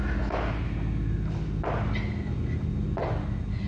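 Feet landing on a rubber-matted gym floor during squat jumps: three thuds about a second and a half apart.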